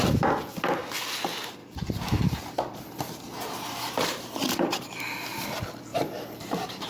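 Cardboard headphone packaging being handled: an inner box slid out of its printed sleeve and opened, with irregular scrapes, rubbing and light taps.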